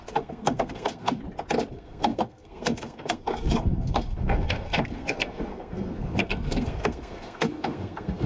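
Wind buffeting the microphone on an open fishing boat at sea, with water noise and a rapid, irregular run of sharp clicks and knocks.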